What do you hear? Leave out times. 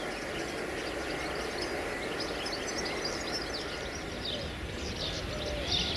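Outdoor trackside ambience of wild birds singing and calling, many short high chirps throughout.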